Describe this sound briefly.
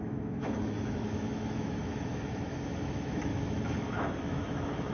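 Borewell drilling rig's engine and machinery running steadily with a constant drone and hum.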